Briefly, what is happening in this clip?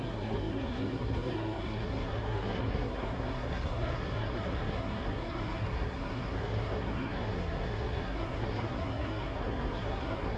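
Honda Super Cub C125's single-cylinder engine and exhaust running while the bike is ridden.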